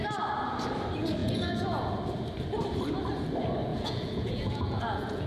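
Speech: young women talking in Korean.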